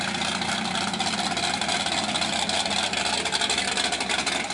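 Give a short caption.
Big-block Chevy V8 (523 cubic inches, solid-roller cam) in a 1968 Camaro drag car.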